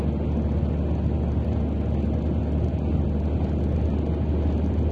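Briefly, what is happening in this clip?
Car driving at road speed, heard from inside the cabin.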